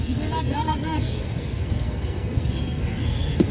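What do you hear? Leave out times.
Open-air ambience at a cricket ground.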